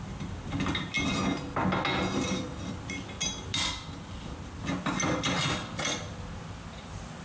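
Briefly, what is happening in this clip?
Steel bolts, nuts and brackets clicking and clinking irregularly as bolts are pushed through a snow plow frame's mounting brackets and nuts are threaded on by hand.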